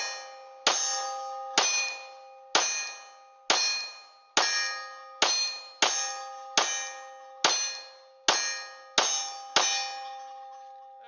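Glock 23 Gen4 .40 S&W pistol fired about a dozen times at a steady pace of roughly one shot a second, each shot followed by the ringing of a struck steel target. The ringing fades out after the last shot.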